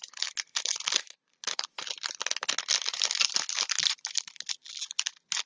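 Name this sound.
plastic packaging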